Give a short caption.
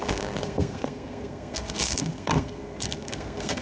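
Computer keyboard and mouse clicks, some single and some in short quick runs, over a steady low electrical hum.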